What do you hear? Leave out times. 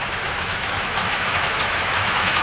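Model railway train running on its track, a steady rushing noise with a low hum underneath.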